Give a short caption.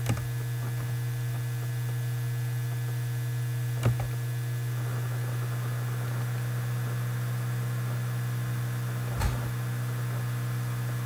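Steady electrical mains hum, with a scattering of short sharp clicks from the computer's mouse and keys.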